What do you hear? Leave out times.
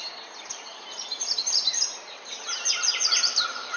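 Songbirds chirping and trilling, one rapid trill after another, over a faint steady hiss.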